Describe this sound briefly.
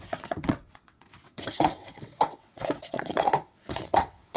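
Plastic sport-stacking cups clattering as they are rapidly stacked up and down on a stacking mat.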